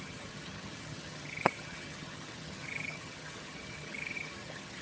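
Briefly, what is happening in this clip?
Frogs calling.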